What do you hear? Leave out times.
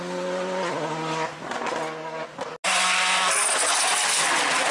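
VW Polo GTI R5 rally car's turbocharged four-cylinder engine at high revs on a fast stage, its pitch stepping down and up with gear changes.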